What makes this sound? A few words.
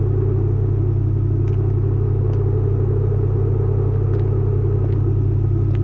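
drone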